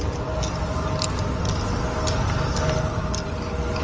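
Remote-operated power sliding door on a Toyota Hiace van running open: a faint, steady motor hum with a few light clicks.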